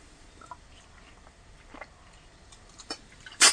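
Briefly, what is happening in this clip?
A man drinking from a plastic bottle: quiet mouth and plastic clicks.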